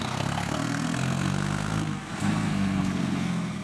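The 1.9-litre turbodiesel four-cylinder of a VW New Beetle labouring under load as it pulls away with a heavy gooseneck flatbed trailer. The engine note rises, dips briefly about halfway through, then rises again.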